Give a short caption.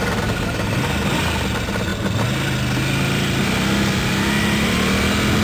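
Can-Am Renegade ATV's V-twin engine running, heard up close.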